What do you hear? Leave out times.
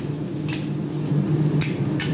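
Fried rice being stir-fried in a carbon-steel wok over a high gas flame: a metal ladle and spatula scrape and clang against the wok in quick runs of strikes, over sizzling and a steady low hum.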